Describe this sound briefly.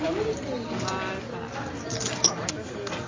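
Casino table ambience.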